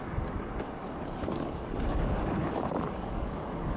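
Wind rumbling on the microphone, with a few light clicks and knocks and a short sound about three seconds in.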